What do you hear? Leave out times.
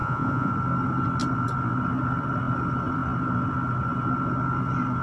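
Electric stand fan running with a steady motor hum and whir.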